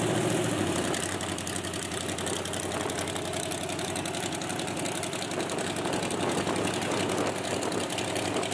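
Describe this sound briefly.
Naturally aspirated drag-race Ford pickup engine idling.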